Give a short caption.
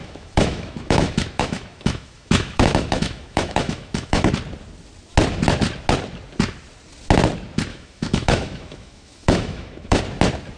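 Fireworks going off: rockets and aerial bursts make a rapid, irregular series of sharp bangs, each with a short fading tail.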